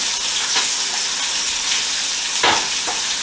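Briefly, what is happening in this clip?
Food frying in a pan on the stove, a steady sizzle. A few clinks and knocks of utensils and crockery over it.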